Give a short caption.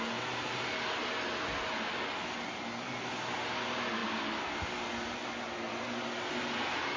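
Shark Navigator Lift-Away Deluxe upright vacuum running steadily on a rug.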